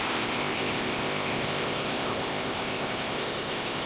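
Steady hiss of background noise, even and unchanging.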